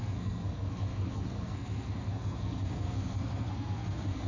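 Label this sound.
truck engine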